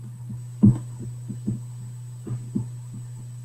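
A low steady hum with a few soft, faint thumps over it, the loudest about half a second in.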